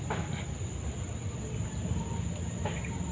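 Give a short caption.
Forest-stream ambience: a steady low rush of flowing water under a continuous high, thin insect drone.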